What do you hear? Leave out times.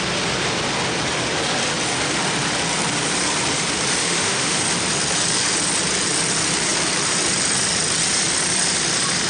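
Small racing engines running steadily as a pack of junior race cars circles the dirt oval, their sound echoing through the indoor arena.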